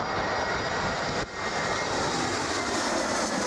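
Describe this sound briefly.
Twin-engine jet airliner on final approach passing low and close, its engines running with a steady whine.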